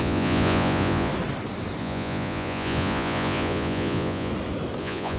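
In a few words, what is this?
surf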